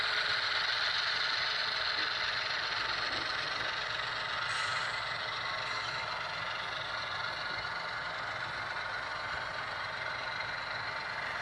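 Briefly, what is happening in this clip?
HO-scale model diesel locomotives and grain hopper cars rolling past on the track.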